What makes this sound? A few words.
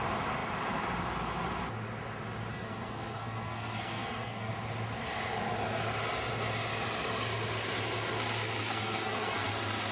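jet airliner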